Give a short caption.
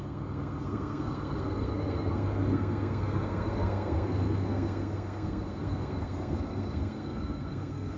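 Electric tram running past a stop, its motors giving a set of steady whining tones.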